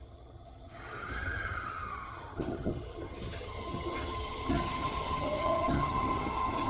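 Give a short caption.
Inside the car, sliding doors close with a couple of thuds. After a lull, the Osaka Metro 400 series' Hitachi hybrid SiC VVVF inverter starts up as the train pulls away: a steady inverter whine with motor tones rising in pitch and running noise growing as it accelerates.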